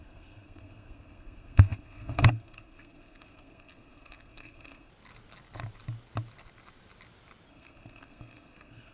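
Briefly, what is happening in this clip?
Thumps, knocks and rustling from a handheld camera being carried on foot, with scattered faint ticks.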